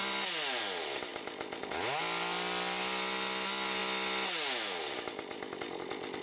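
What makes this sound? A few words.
chainsaw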